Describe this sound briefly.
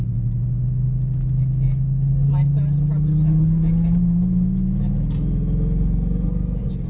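Lamborghini engine heard from inside the cabin as the car is driven.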